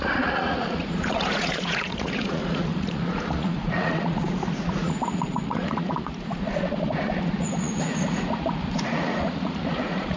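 Shallow river water splashing and sloshing around a landed wels catfish at the bank, louder at the start, over a steady low hum. A run of short ticks comes about four and a half seconds in, and a few brief high chirps are heard.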